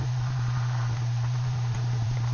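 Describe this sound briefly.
A steady low hum with faint, irregular clicks of a computer mouse over it.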